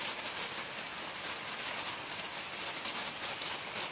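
Light rain falling steadily: an even patter of many small drops on wet ground and leaves.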